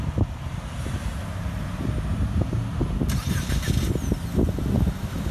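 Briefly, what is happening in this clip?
Wind buffeting the microphone in gusts over the sound of road traffic.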